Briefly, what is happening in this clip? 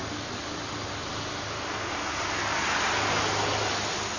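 Diesel tractor-trailer trucks passing one after another on a wet road: engines running.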